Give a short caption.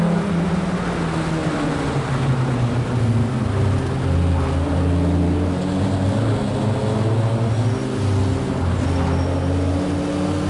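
Onboard sound of a VW Rabbit race car's engine at racing speed, loud throughout, its note climbing, holding and dropping in steps through gear changes, braking and acceleration.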